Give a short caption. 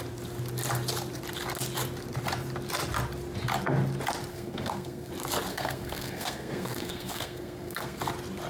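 Fluffy slime being kneaded and pressed by hand, giving many irregular short sticky crackles and pops.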